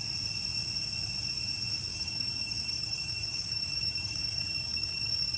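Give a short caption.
Steady high-pitched insect drone, one unbroken tone held at an even level throughout, over a low rumble of background noise.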